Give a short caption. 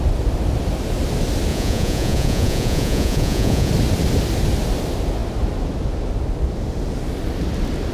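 Water rushing steadily over a spillway, a loud, even wash of noise, with wind buffeting the microphone underneath.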